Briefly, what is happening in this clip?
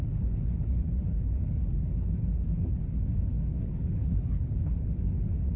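Jet airliner cabin noise during the descent to land: a steady, deep rumble of the engines and rushing air, heard from a window seat.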